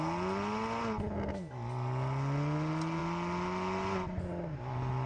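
Stage 2 remapped Ford Fiesta ST (MK7) turbocharged 1.6-litre four-cylinder accelerating hard, heard at the rear exhaust. The note climbs through each gear and drops twice as it changes up, about one and a half seconds in and again about four seconds in.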